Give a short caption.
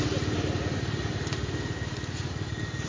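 A small engine running steadily with a low, even throb that fades slightly, with a few faint clicks over it.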